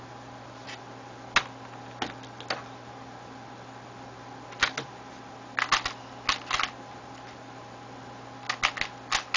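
Plastic 3x3 Rubik's cube being turned by hand: quick clacking clicks of the layers snapping round, in short clusters a second or so apart.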